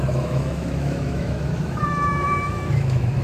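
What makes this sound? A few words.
cat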